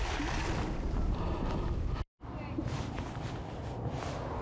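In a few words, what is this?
wind noise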